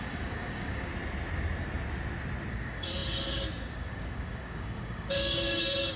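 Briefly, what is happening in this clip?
Street traffic with a steady low engine rumble.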